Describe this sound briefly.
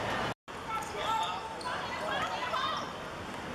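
Boys' shouts and calls on a football pitch during play, with thuds of the ball being kicked.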